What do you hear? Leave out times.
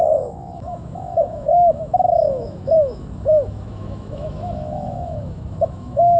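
Spotted doves cooing: a steady run of repeated arched coo phrases, one close after another, with short pauses between phrases.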